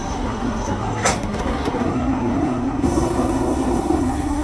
Sound effects > Vehicles
final bus 11
bus, finland, hervanta